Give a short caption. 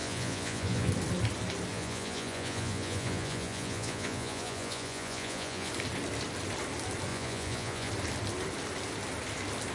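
Rain pouring steadily onto standing floodwater on a paved lane: a dense, even hiss of drops splashing into the water.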